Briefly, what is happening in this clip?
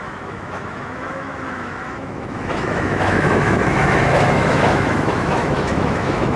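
Passenger train carriages rolling past, steel wheels rumbling and clattering over the track with irregular clicks and clanks.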